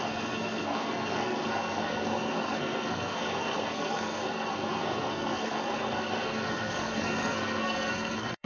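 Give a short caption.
Milling machine cutter machining a channel in a steel block: a steady, dense cutting noise over a constant spindle hum.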